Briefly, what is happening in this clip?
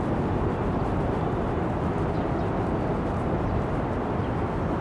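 Steady city road traffic running.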